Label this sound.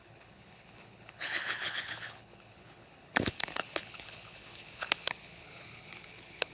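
fence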